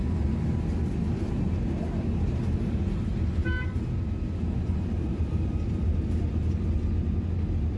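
Cabin noise of a PAZ 320414 bus under way: a steady low drone of engine, drivetrain and road. A short high beep sounds a little before three and a half seconds in.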